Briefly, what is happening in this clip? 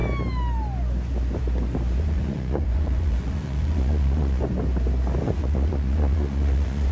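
Boat engine running steadily with a low hum, under heavy wind buffeting the microphone and the splash of water.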